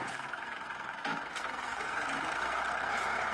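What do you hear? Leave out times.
Engine of a sugarcane grab loader running steadily as the machine drives up to a truck and raises a bundle of cane on its hydraulic grab arm, with a few sharp metal clanks.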